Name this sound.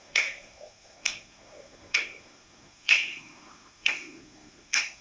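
click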